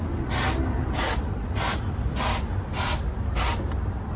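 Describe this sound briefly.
Pump-spray bottle of olive oil misting into a frying pan.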